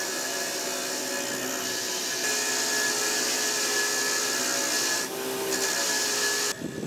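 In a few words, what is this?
bench grinder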